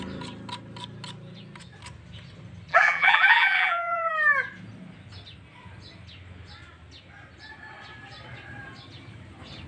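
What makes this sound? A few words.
rooster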